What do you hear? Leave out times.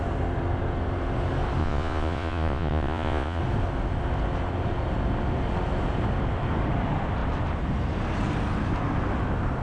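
Engine of the vehicle carrying the camera, running steadily along a paved road under a constant rush of road noise.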